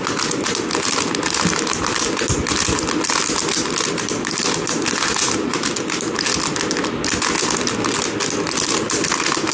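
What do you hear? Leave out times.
Plastic 3x3 speed cube turned fast by hand: a dense, continuous run of sharp clicks and clacks as the layers snap round. These are repeated executions of the J-perm algorithm.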